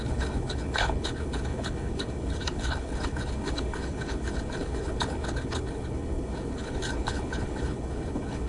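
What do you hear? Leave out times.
Scratchy handling noise: fingers scraping and tapping on the brushed stainless-steel back of an iPod touch as it is turned in the hand. There are a few sharp clicks.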